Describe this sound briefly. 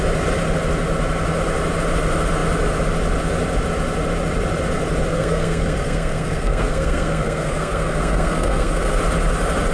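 Truck engine running steadily, heard from inside the cab while driving.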